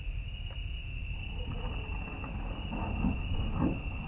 Thunderstorm in the distance, with criquets, owls and ocasional dogs, at Peneda-Geres park, Portugal. Recorded at 4 am in the morning with a SD mixpre6 and a BP4025 XY stereo microphone.
Terras de Bouro, Portugal, 2 September 2018, 04:20